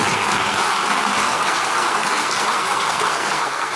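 Audience applauding steadily, with a few voices faintly heard through it.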